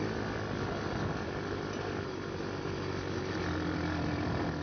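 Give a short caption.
Quad bike engine running under way, its pitch rising and falling as the throttle is opened and eased.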